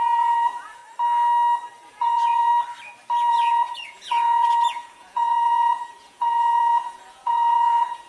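Level crossing warning buzzer sounding as a train approaches: a loud, steady, high-pitched beep repeating about once a second, each beep about half a second long.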